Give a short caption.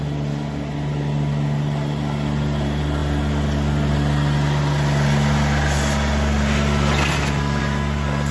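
Kubota BX2660 sub-compact tractor's three-cylinder diesel engine running steadily under throttle as the tractor drives over gravel.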